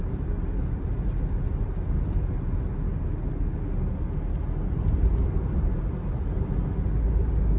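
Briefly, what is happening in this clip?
Car driving along a rain-wet highway, heard from inside the cabin: a steady low rumble of tyres and running gear on the wet road, with a few faint ticks.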